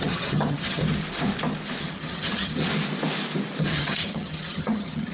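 A plastic fishing kayak and its wheeled kayak cart being handled and fitted together: a run of irregular knocks, clunks and scrapes.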